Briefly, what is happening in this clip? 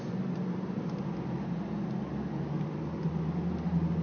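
Pickup truck on snow tracks driving through deep snow: the engine runs with a steady low drone.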